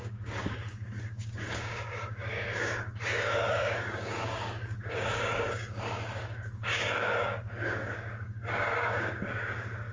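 Heavy breathing of people grappling, hard breaths in and out roughly every second or two, over a steady low hum.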